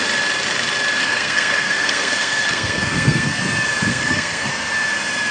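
A small motor's steady high-pitched whine, with a faint irregular low rumble for about a second and a half in the middle.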